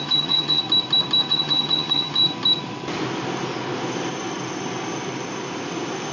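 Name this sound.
induction cooktop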